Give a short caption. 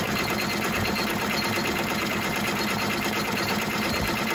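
Embroidery machine stitching continuously, a rapid even run of needle strokes with a steady mechanical hum.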